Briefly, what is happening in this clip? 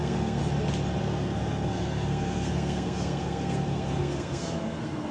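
Cabin sound of a MAZ 203 city bus on the move: the diesel engine drones loudly.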